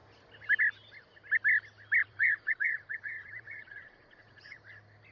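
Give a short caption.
European bee-eaters calling.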